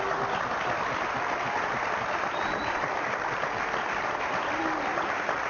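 Studio audience applauding, a steady sustained clapping.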